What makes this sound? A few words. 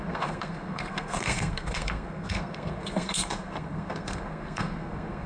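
handling clicks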